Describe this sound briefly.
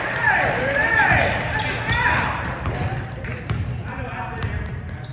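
A basketball bouncing and being dribbled on a hardwood gym floor, among voices of spectators and players talking in the echoing gymnasium.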